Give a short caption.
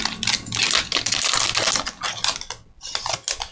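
Foil trading-card pack wrapper being torn open and crinkled by hand.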